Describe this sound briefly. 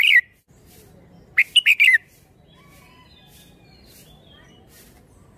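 Red-whiskered bulbul singing.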